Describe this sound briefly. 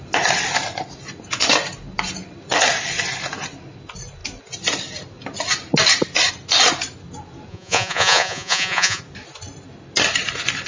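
A metal spoon scraping and knocking inside a stainless-steel mixer-grinder jar as thick ground chana dal paste is scooped out. The sound is an irregular run of short scrapes and clinks.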